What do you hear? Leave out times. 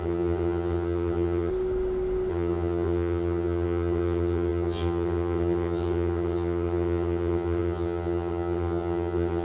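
A steady, unchanging pure tone held at one pitch, with a low hum beneath it.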